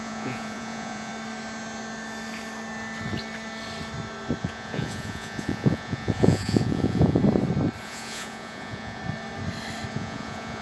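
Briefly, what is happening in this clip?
Swing-bridge drive machinery running with a steady hum while the span swings.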